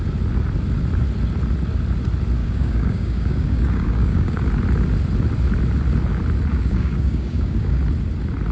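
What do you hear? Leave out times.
Steady, loud rumble of a motorcycle riding at speed: wind buffeting the phone's microphone, with the bike's running noise underneath.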